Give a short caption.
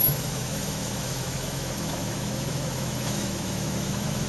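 4x4 engine running steadily at low speed while crawling a rocky trail.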